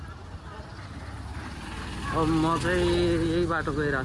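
Street traffic with a low engine rumble that grows louder, and from about halfway a loud, drawn-out call from a voice that holds one pitch for about a second.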